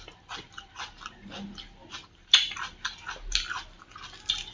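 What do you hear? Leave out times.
Close-up chewing and mouth sounds of a person eating grilled chicken: dense, irregular wet clicks and small crunches.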